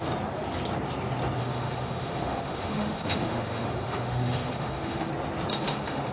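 Spoons and forks clinking on plates and bowls as people eat, a few sharp clinks in the second half over steady background noise.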